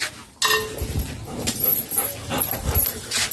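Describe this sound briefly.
German Shepherd panting and moving about close by, with short scuffling and handling noises in between.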